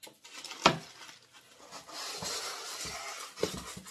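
Handling the packaging of a boxed glass canister: a sharp knock about a second in, then rustling of plastic wrapping and packing inserts as the jar is lifted out of its cardboard box, with a couple more knocks near the end.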